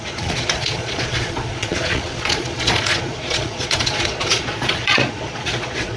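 Whole spices (cumin seeds, cloves, bay leaf, a piece of cinnamon) and a pinch of asafoetida crackling faintly in hot oil in a kadhai as a tadka is tempered, with scattered small pops. One louder crack comes about four and a half seconds in.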